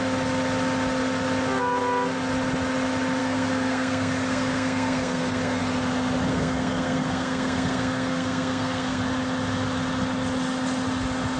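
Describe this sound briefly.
Railroad maintenance-of-way machine's engine running steadily as the machine creeps along the track.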